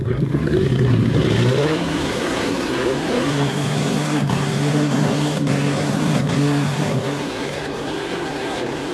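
Dodge Dakota pickup doing a burnout: the engine revs climb over about two seconds and are then held high and steady while the rear tyres spin and smoke on the pavement. The held revs break briefly several times.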